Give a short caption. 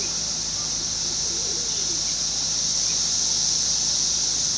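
Chorus of Brood X 17-year periodical cicadas singing as one continuous high-pitched drone that swells and eases in slow waves.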